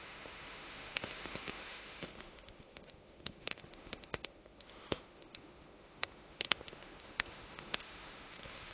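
Small wood fire crackling in a Firebox folding stove: faint, irregular sharp pops and snaps, a few each second at their busiest.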